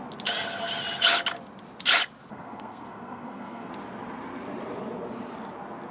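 Milwaukee Fuel cordless drill driving a screw into a threaded hole in two short whirring runs, the second ending just before one and a half seconds in. A brief loud noise follows about half a second later.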